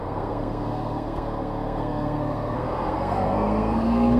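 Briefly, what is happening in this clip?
2015 Kawasaki Ninja 250's parallel-twin engine running under way.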